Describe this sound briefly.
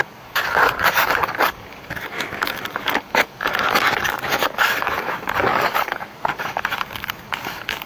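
Close handling noise on a small camera's microphone: irregular crackles, clicks and scrapes as fingers and grass brush against it, with a few sharp knocks.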